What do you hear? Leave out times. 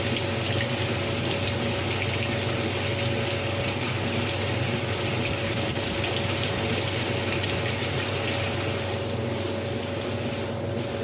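Kenmore 80 Series direct-drive washing machine in its spray rinse during a low-speed spin: water jets hissing into the spinning basket over a steady motor hum with a steady whine.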